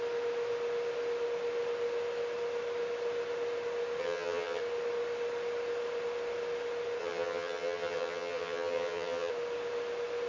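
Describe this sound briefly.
A steady hum at one unchanging pitch over a constant even hiss.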